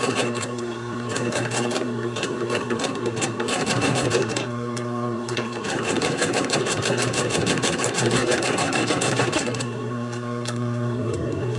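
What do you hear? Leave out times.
Industrial sewing machine top-stitching fabric in four short runs of rapid needle clatter, stopping and starting between them. A steady hum continues underneath throughout.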